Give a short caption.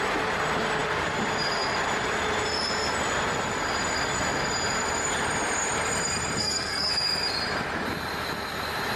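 Slow-moving diesel railcar train passing along a station platform: steady running rumble of engines and wheels, with thin high-pitched wheel squeals coming and going.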